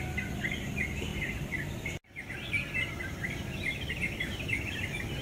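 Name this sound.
songbird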